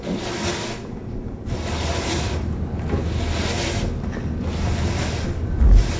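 Broom sweeping a floor: repeated swishing strokes, about one every second and a half.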